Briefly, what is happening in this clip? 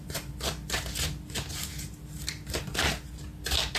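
A deck of oracle or tarot cards being shuffled by hand, heard as soft, quick card flicks.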